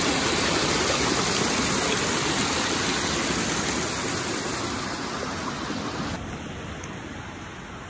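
Small waterfall pouring over rocks, a steady rush of water. About six seconds in, it gives way abruptly to a quieter, steady wash of surf and shallow running water.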